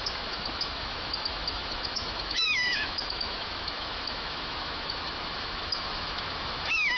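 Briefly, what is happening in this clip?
Wood duck hen crying, each cry a quick falling call.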